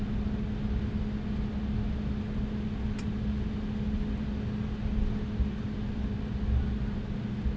Pulkovo Airport, Sankt-Peterburg, Russia - (608e) Embraer 170s landing
Binaural recording of Embraer 170's landing in Sankt-Petersburg.
recorded with Soundman OKM + Sony D100
sound posted by Katarzyna Trzeciak
Северо-Западный федеральный округ, Россия, 4 September 2019